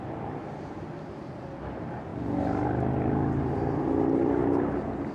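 A motor vehicle passing close by: an engine and tyre hum that swells about two seconds in, peaks, and eases off near the end.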